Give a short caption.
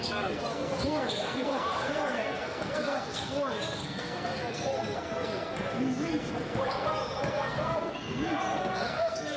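Basketball being dribbled and bounced on a hardwood gym floor, short sharp knocks scattered all through, under indistinct shouts and chatter from players and onlookers, echoing in a large gym.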